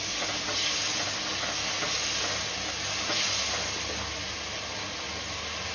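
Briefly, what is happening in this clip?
Onion, spice and tomato masala sizzling and bubbling steadily as it fries on a high flame in an aluminium pot, with the swish and scrape of a slotted spoon stirring it now and then.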